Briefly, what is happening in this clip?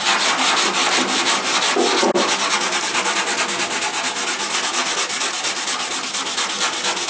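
Hand block-sanding of hardened fiberglass body filler on a steel fender with 100-grit paper on a DuraBlock: quick, even back-and-forth scraping strokes as the filler is shaped.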